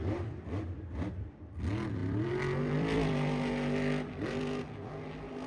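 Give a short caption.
Monster truck's supercharged V8 revving hard in repeated bursts, its pitch sweeping up and dropping back again and again.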